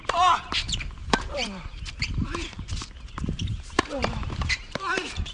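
Tennis rally on a hard court: sharp racket strikes on the ball and quick footsteps, with short cries mixed in.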